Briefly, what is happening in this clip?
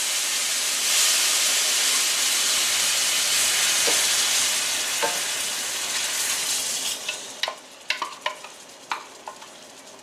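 Chicken broth poured into a hot skillet of browned chicken and flour, sizzling loudly as it hits the pan and turns to steam.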